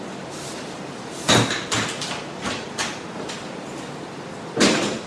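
Hard plastic clicks and clunks as a Shark IONFlex cordless stick vacuum is taken apart and its parts are handled. There is a solid clunk about one and a half seconds in, a few lighter clicks after it, and another solid clunk about four and a half seconds in.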